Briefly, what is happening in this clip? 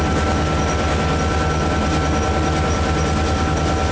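Diesel locomotive engine running steadily, heard from inside the driver's cab.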